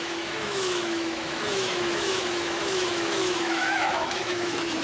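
Formula 2 race cars passing at speed in quick succession, their turbocharged V6 engines at high revs, each engine note falling in pitch as it goes by, over a steady rush of noise.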